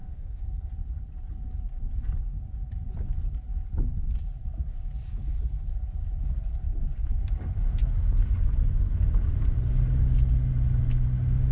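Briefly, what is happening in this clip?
Honda Fit e:HEV hybrid car cruising at a steady speed: a constant low road and tyre rumble.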